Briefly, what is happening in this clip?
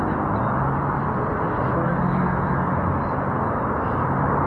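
Steady road traffic noise: a constant wash of sound with a low engine hum running through it.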